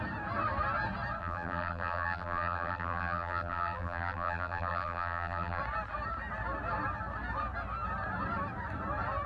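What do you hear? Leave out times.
A large flock of geese calling as they fly overhead: a dense, unbroken chorus of many overlapping calls.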